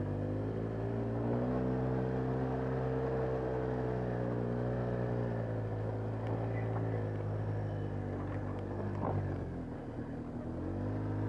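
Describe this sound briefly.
ATV engine running on a rough trail, its pitch sagging and climbing again as the throttle is eased off and reopened.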